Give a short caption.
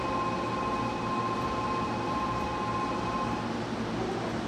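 Hankyu 8000 series electric train standing at the platform with its doors open.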